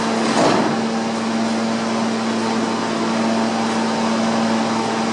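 Steady hum of an R160B subway car's air-conditioning and auxiliary equipment while the train stands in the station, with one constant low tone under it. A single short knock comes about half a second in.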